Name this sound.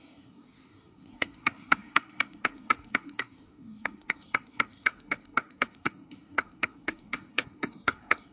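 francolin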